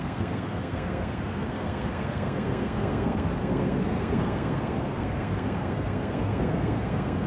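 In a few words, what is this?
wind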